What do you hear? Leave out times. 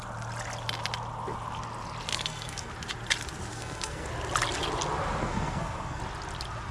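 Water sloshing and trickling over a steady low motor-like hum.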